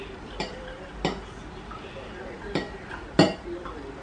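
Coloured water poured from a glass measuring jug into a drinking glass, with several sharp glass clinks as glass touches glass, the loudest near the end.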